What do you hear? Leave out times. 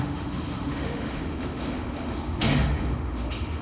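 Inside an Otis traction elevator car that has stalled instead of travelling.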